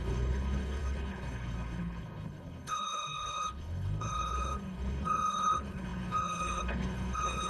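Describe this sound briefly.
John Deere 310G backhoe loader's four-cylinder diesel engine running as the machine is driven, its revs rising and falling.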